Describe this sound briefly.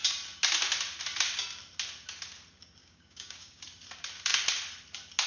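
Pointed metal root tool scraping and raking granular bonsai soil out of a small shinpaku juniper's root ball, in irregular gritty strokes.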